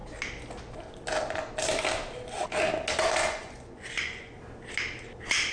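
Kitchen shears snipping and crunching through the rib bones along a raw turkey's backbone, cutting it out to spatchcock the bird. Roughly ten sharp snips come at an irregular pace, some in quick pairs.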